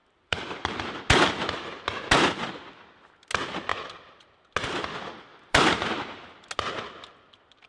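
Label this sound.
shotgun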